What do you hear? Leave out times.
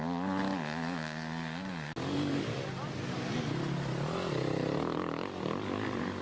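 Enduro motorcycle engines revving hard on a dirt trail, their pitch repeatedly climbing and dropping with throttle and gear changes.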